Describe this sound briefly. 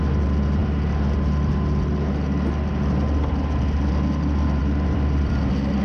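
Massey Ferguson compact tractor engine running steadily under way.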